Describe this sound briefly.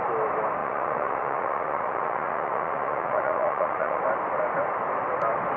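Steady hiss of a cockpit radio audio feed between ATC transmissions: narrow and telephone-like, with no one transmitting.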